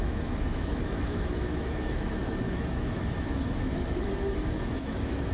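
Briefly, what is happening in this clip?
Metal lathe running steadily, with a faint high whine above the machine noise.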